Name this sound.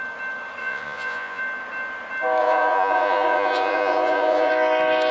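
train horn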